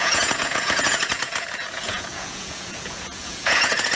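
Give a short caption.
Harbor Freight Hercules 15-amp electric breaker hammer running, rapid blows with a steady high whine.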